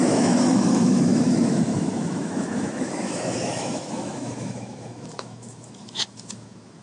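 A vehicle passing, its noise swelling and then fading away over several seconds, followed by two short sharp clicks near the end.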